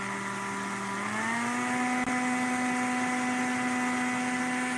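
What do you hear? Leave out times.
Personal blender's motor running steadily as it grinds dry rolled oats and bulgur wheat into a finer meal.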